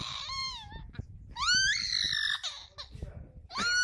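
Amazon parrot imitating a crying baby: a series of wailing cries, some rising and some falling in pitch, with a long high wail near the end.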